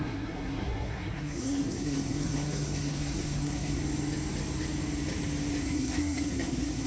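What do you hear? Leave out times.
Street-sweeping machines running.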